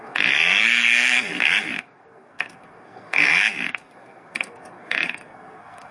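Red Fin 0.49 model two-stroke diesel engine, hand-flicked, fires in two short bursts: one of about a second and a half, then a shorter one. Each time the pitch rises and then sags as the engine dies, with sharp clicks of the propeller being flicked in between. The engine had just been flooded.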